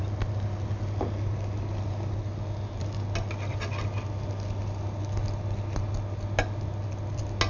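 Metal spatula scraping and tapping against a steel frying pan as an omelette is folded over, a few light clicks spread through, over faint sizzling of egg in butter and a steady low hum.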